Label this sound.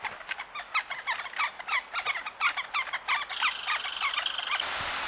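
bird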